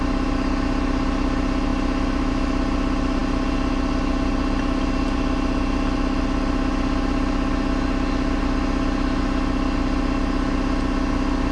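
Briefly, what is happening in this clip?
Shop air compressor running steadily, a constant drone with a strong low tone.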